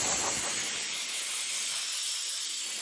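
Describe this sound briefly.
Compressed air hissing steadily from a handheld air blow gun played over a welded steel fender panel to cool it.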